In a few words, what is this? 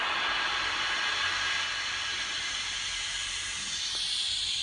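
soundbar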